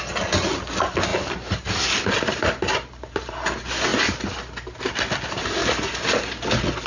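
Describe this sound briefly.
Ribbon being pulled through holes in a cardboard box while the box and its flaps are handled.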